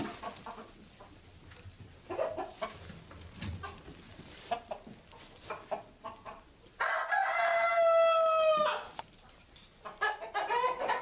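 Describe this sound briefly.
A flock of New Hampshire chickens clucking.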